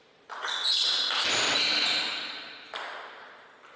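Table tennis point being played: the ball pings off rackets and table. A louder noisy sound starts about half a second in and fades over the next two seconds.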